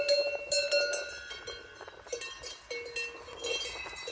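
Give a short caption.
Cowbells on grazing cows' collars clanking and ringing irregularly as the cows move, at least two bells of different pitch sounding together.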